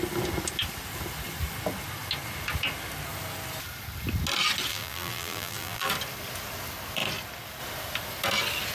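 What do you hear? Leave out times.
A cooking utensil stirring and scraping against cookware: scattered light clicks and taps.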